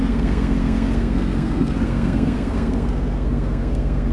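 Sea-Doo personal watercraft engine running steadily at low speed, a constant drone with a background hiss.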